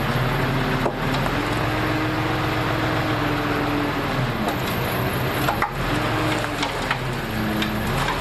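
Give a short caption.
5-ton dump truck tipping its load: the diesel engine runs under load.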